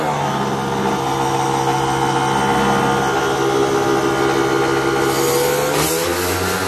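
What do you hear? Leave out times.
Electric pressure washer running while its jet sprays water onto a window air conditioner's metal casing and coils, a steady motor note under a water hiss.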